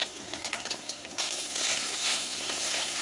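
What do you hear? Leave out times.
Shredded cabbage and vegetables being stir-fried in a kadai on high flame: a spatula scrapes and tosses them against the pan over the frying sizzle.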